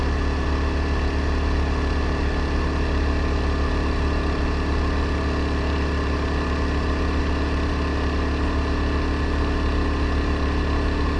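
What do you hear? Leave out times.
Mokai motorized jet kayak's small single-cylinder four-stroke engine running at a steady cruising throttle: a constant drone with a low hum that holds even throughout.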